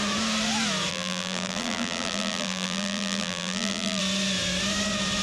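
FPV quadcopter's brushless motors and propellers whining, picked up by the onboard camera. The pitch keeps stepping up and dipping as the throttle changes while the drone manoeuvres.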